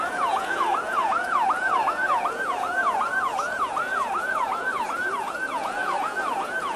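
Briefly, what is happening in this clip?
Fire engine siren.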